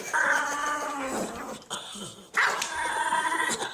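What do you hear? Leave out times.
Chihuahua-type dog growling in long, drawn-out, pitched calls that sound like Chewbacca: an annoyed growl. There are two long calls.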